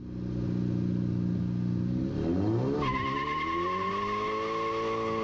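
Car engine running, then revving up about two and a half seconds in and holding at higher revs, with a steady high squeal joining at about three seconds.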